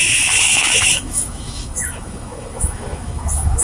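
A long draw on a vape's rebuildable dripping atomizer firing at 55 watts: a rush of air through the drip tip and sizzle from the Clapton coil for about a second at the start. A faint breathy exhale follows near the end.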